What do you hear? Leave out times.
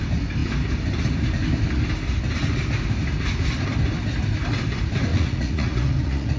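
Freight train of covered goods wagons rolling past: a steady rumble with the clickety-clack of wheels over rail joints.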